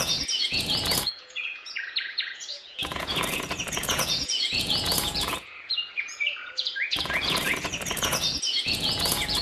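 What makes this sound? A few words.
bird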